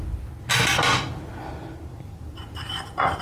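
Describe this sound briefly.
Metal spoon clinking against a ceramic bowl as a raw egg is beaten.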